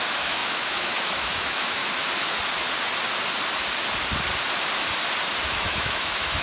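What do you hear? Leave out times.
Crabtree Falls, a waterfall spilling down a steep rock face into a pool, making a steady rushing hiss of falling and splashing water.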